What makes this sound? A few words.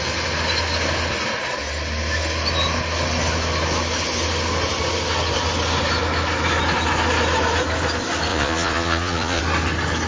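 heavy machinery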